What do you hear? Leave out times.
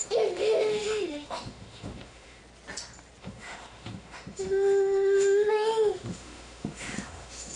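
A toddler's vocalizing.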